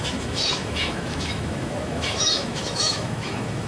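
Zebra finch chirping faintly: a handful of short, high calls in two clusters, the first in the opening second and the second between about two and three seconds in.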